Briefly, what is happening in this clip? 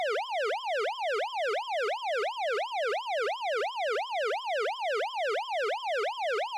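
Ambulance siren in a fast yelp.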